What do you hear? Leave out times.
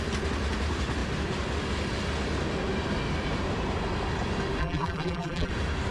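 CSX manifest freight train's covered hopper cars rolling past close by: a steady rumble of steel wheels on the rails, with a steady tone held underneath.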